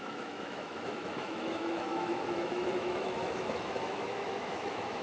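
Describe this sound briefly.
Korail 311000-series ten-car electric multiple unit pulling out: its traction motors whine, climbing steadily in pitch as it accelerates.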